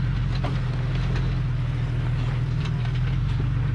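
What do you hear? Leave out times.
A Jeep's engine running at a steady low drone under load as it tows a loaded trailer slowly over rocky trail, with scattered short clicks and rattles.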